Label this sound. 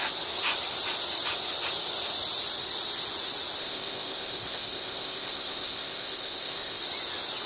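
dog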